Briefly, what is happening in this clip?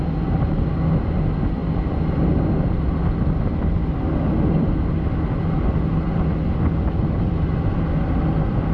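Helicopter in flight: the steady, loud drone of rotor and engine, with a faint high whine held on a constant pitch.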